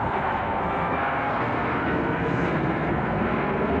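Jet engines of a formation of F-16 fighter jets flying over, a loud, steady rushing roar.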